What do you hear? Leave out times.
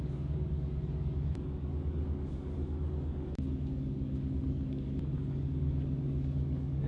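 A large vehicle engine running steadily with a low hum.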